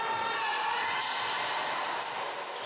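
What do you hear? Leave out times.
Basketball game in an echoing gym: a dribbled ball bouncing, sneakers squeaking and players' voices during play.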